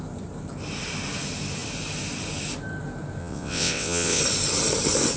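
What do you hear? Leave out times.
A person slurping Shin Ramyun instant noodles off chopsticks in two long, hissing slurps.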